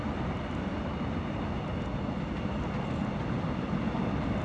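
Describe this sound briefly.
Train running past on the tracks below.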